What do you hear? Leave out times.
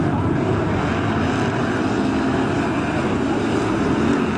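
A pack of BriSCA F1 stock cars' V8 engines racing, several loud engine notes overlapping and rising and falling as the cars lap the oval.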